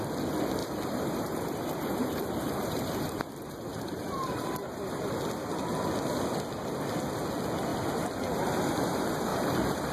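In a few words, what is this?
ocean waves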